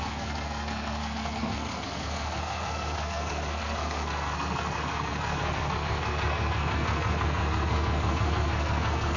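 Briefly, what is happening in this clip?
International DT530 8.7-litre inline-six turbo diesel of a dump truck idling steadily.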